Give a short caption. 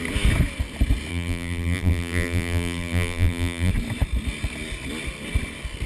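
Two-stroke enduro dirt bike, a KTM 200 XC, riding a rough rocky trail, the engine revving up and down with the throttle.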